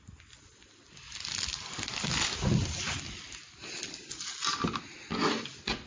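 Knife slicing through a raw trout fillet on a plastic cutting board: a soft rasping cut lasting a couple of seconds, then a few sharp taps near the end.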